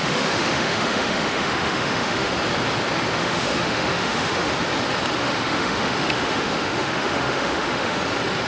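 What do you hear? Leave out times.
Steady city street noise with traffic, an even wash without words.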